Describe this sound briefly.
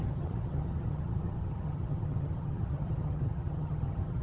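Car driving at highway speed on an interstate: steady road noise from the tyres and engine, mostly a low rumble.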